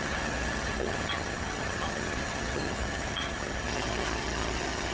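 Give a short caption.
An engine idling steadily.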